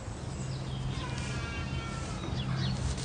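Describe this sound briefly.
Outdoor garden ambience with birds calling.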